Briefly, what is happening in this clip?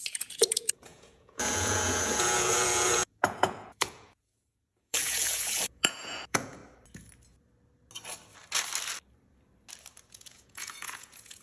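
A run of short kitchen and baking sounds cut one after another, among them a spatula working sugar in a glass bowl and a rolling pin on dough, with quiet stretches and a brief silent gap between them.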